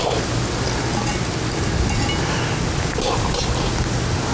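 Hot charcoal briquettes being set onto the lid of a Lodge cast iron Dutch oven: a few light clinks and knocks, one just after the start and a pair about three seconds in.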